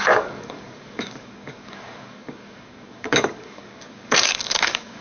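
A small glass drug vial set down on a tabletop with a sharp knock, followed by a few faint taps and, about four and a half seconds in, a short spell of rustling and clatter from objects being handled.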